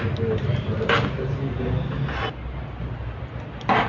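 A spoon stirring thick lentil stew in a pot, scraping along the pan with a couple of short strokes in the first second or so, then going quieter after about two and a half seconds.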